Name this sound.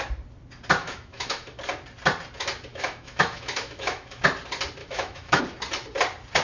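clicking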